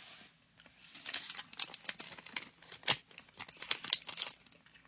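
Foil-lined Airheads candy wrapper crinkling as it is handled: a dense run of sharp crackles and rustles starting about a second in and stopping near the end.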